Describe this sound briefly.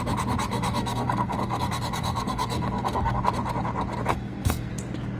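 A coin scraping the latex coating off a paper lottery scratch-off ticket in quick, even back-and-forth strokes.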